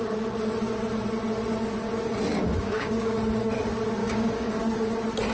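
Mandaçaia stingless bees (Melipona quadrifasciata) buzzing steadily in flight at the hive box, with forager bees coming out of the entrance. A few faint clicks come around the middle.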